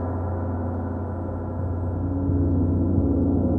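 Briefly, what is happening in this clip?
Paiste bronze gongs ringing together in a dense, sustained wash of many overlapping tones over a deep hum, kept going by a soft mallet played continuously on the gongs.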